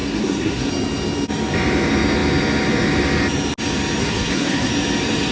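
Steady cabin drone of a C-130 Hercules's four turboprop engines heard from inside the cargo hold in flight, with constant engine tones running through it. It briefly cuts out twice.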